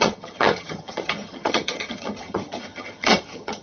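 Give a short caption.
Plastic knocks and clicks as a printer's rear cover panel is pushed and worked into place, irregular.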